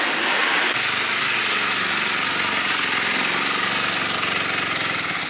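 Dirt bike engines running loud amid stadium noise. After a change about a second in, the sound turns into a single Kawasaki race bike's engine running close by with a rapid, even pulsing beat.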